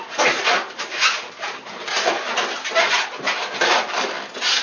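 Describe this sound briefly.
Inflated latex modelling balloons squeaking and rubbing against each other as they are twisted by hand, in an uneven run of short squeaks and rubs.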